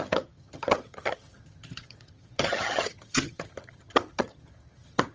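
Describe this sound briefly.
Trading-card box and pack packaging crinkled and torn open by hand, with many short clicks and taps of cardboard and cards being handled.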